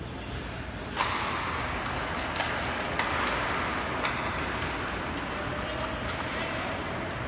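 Ice hockey play: a sharp clack of sticks and puck about half a second in as the faceoff is taken, then skates scraping the ice and a few more stick-on-puck clacks, with voices in the background.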